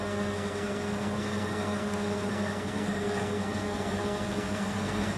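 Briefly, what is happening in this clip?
Heavy farm machinery running steadily at work: a forage harvester chopping maize with tractors alongside.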